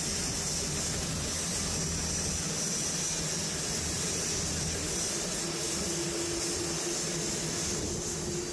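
Boeing 787-9's Rolls-Royce Trent 1000 turbofans running at taxi power as the airliner rolls past close by: a loud, steady rumble with a strong high hiss. A faint steady tone joins about five seconds in.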